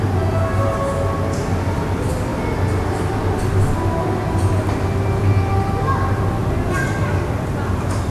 Rotterdam, Schiekade
recording from my balcony. with somebody playing soprano saxophone and distant sounds from the annual rotterdam city race.